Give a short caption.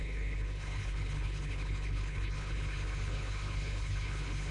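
Nissan 200SX engine starting for the first time after a rebuild.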